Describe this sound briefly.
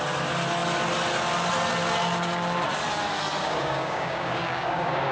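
Several Tuner-class race cars running laps together, their engines at high revs, with overlapping pitches rising and falling as the cars pass.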